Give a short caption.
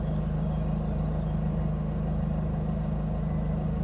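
A road vehicle's engine idling, a steady low hum, with a few faint bird chirps now and then.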